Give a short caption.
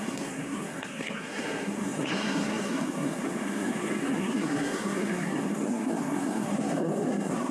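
Steady machine hum, like a fan or air-conditioning unit, with a faint steady tone in it. A few light taps and scrapes come from filler being worked into a hole in a fibreglass hull.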